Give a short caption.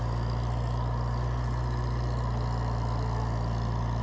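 Oliver 1250 (Fiat 415) tractor engine running steadily while the tractor is driven at low speed in its lowest gears.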